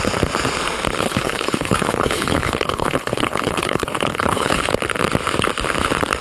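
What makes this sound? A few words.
rain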